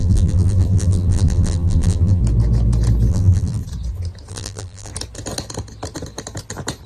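Natural fingernails tapping on a leather handbag strap, a quick run of light clicks. A loud, steady low hum under the first half cuts off suddenly about three seconds in, after which the taps are sparser and quieter.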